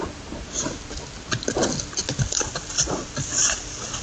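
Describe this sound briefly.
Wild boar moving over dry ground and through drought-dry grass: irregular crackling and rustling steps, thickening as it pushes into the vegetation.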